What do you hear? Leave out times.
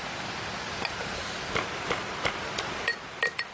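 Metal mortar and pestle clinking as garlic cloves go in.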